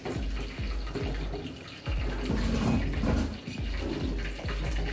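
A wooden cooking stick presses, turns and scrapes stiff ugali dough against the inside of a metal pot, giving repeated soft knocks and scrapes over a steady hiss.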